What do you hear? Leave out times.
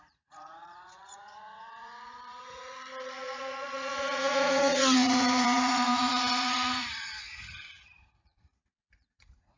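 1/5-scale HPI Baja RC car's 30.5cc two-stroke gasoline engine making two full-throttle runs, its buzz climbing steadily in pitch each time.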